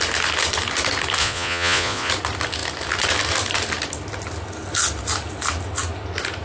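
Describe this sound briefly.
Close-mouthed crunching and chewing of white shell stone.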